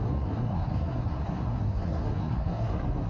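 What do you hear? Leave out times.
Steady rush of wind and road noise from a moving motorcycle, heavy and low, with no change through the stretch.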